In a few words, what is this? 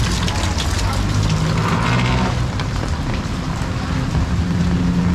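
vehicle engine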